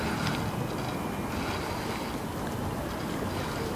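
Steady low background noise of wind and river water.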